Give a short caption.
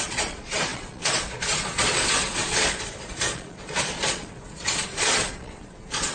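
Large aluminium pot of water boiling with penne in it, bubbling with irregular pops and splutters, some louder than others.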